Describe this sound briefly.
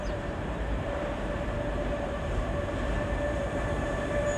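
Electric freight train, a DB Class 185 locomotive hauling a string of tank wagons, passing close by over a steel bridge and growing louder, the wheels clattering over rail joints.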